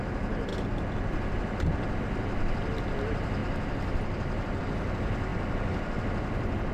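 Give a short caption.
Steady street noise dominated by a motor vehicle's engine idling.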